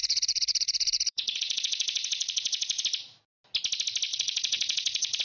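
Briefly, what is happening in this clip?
A songbird's harsh, rolling trill of very rapid repeated notes, sung in three long bouts.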